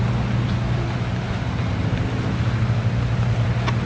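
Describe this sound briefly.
Steady rain falling through the trees and onto the yard.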